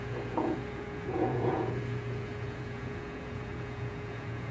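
A steady hum, like a fan or air conditioner running, with two faint, short handling sounds about a half and one and a half seconds in as an apex seal is fitted against a rotor's groove.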